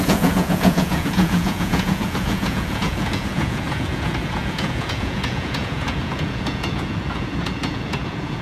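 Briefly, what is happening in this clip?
Steam tank locomotive hauling a goods train past, its exhaust beating rapidly as it works.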